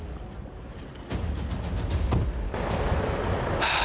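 A car running nearby with a low rumble, with a few knocks and a hiss that grows louder near the end.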